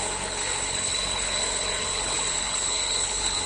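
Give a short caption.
Electric radio-controlled model helicopter (JetRanger scale body on T-Rex 600 mechanics with 690 mm rotor blades) spooling up.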